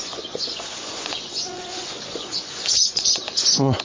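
Barn swallows giving a quick series of sharp, high alarm chirps starting about three seconds in, agitated by a person coming close to their nest.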